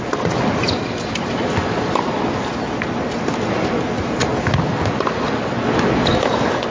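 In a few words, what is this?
tennis racket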